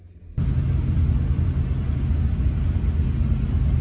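Steady low rumble of a moving vehicle that cuts in abruptly about half a second in, after a faint low hum.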